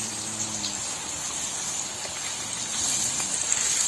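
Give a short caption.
Potato sticks sizzling as they fry in hot oil in a pan over a wood fire, a steady crackling hiss.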